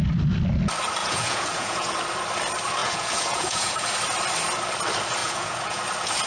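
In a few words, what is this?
outboard motor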